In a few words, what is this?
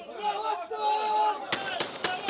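gunfire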